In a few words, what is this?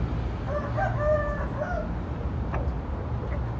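rooster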